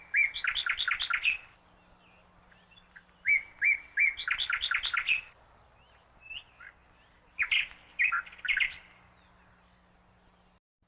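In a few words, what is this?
bird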